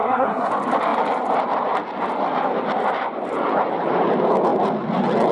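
Loud, steady jet noise from an F-4EJ Kai Phantom II's two J79 turbojet engines as the fighter flies its display overhead.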